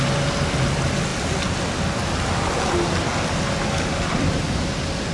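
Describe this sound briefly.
Rainy-night traffic on wet road, a steady rumble and tyre hiss.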